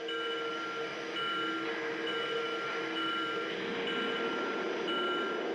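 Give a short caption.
O-gauge model freight train running on the layout: a model steam locomotive and its cars rolling on track, with a steady sound full of tones and a regular pulse.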